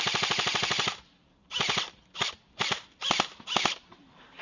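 Airsoft gun firing on full auto: one rapid burst of about a second, then five short bursts in quick succession.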